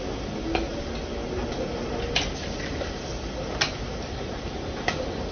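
A pot of oils heating on an electric hob: four faint, sharp ticks about every second and a half over a low steady background.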